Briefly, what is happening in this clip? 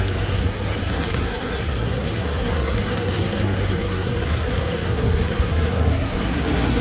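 Belt-driven pressure washer plunger pump and its electric motor running steadily under test with freshly replaced O-rings, a loud low hum.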